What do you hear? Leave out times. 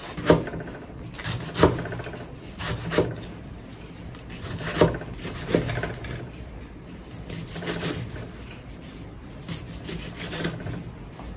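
Kitchen knife dicing tomato on a plastic cutting board: irregular, faint knocks of the blade striking the board, with quieter cutting and scraping between.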